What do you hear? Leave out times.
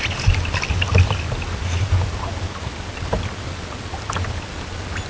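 Choppy water slapping and splashing against a kayak's hull over a steady low wind rumble.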